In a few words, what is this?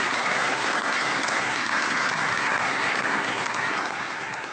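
audience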